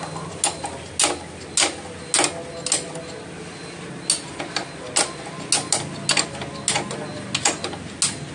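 Sharp metal clicks, about two a second, with a short pause near the middle, from a wrench working the 17 mm oil drain bolt of a Honda Astrea Grand engine loose.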